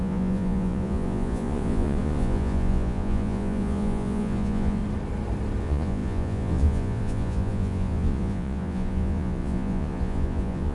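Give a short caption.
BMW E36 engine running under way on a race track, heard from inside the cabin over steady road and wind noise. Its note steps and drifts up and down in pitch a few times as the car slows.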